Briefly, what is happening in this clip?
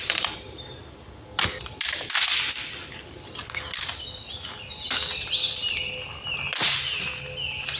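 Hand saw cutting through firewood.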